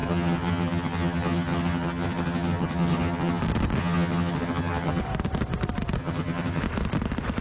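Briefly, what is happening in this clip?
Festival fireworks going off in a dense, unbroken barrage of bangs and crackling over a heavy low rumble.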